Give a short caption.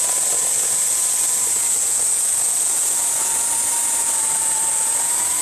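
Oregon CS1500 corded electric chainsaw with an 18-inch bar, its motor running steadily under load as the chain cuts through a log.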